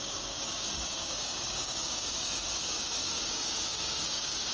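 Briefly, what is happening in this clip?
Boeing 757-200 jet engines at taxi power.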